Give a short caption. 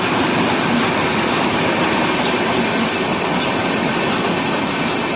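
Indian Railways express passenger coaches rolling past: a steady rumble of wheels on rail, with a few faint clicks.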